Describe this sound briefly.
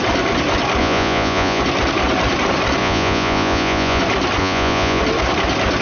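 Band sawmill machinery running steadily with no log in the cut: an even, fast mechanical clatter with a steady hum that does not change.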